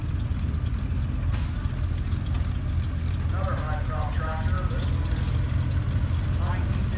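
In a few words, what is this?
vintage engine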